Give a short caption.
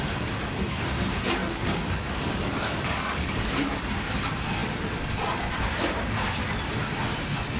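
Loaded coal hopper cars of a freight train rolling past at speed: a steady roar of steel wheels on rail, with frequent clicks of wheels over rail joints.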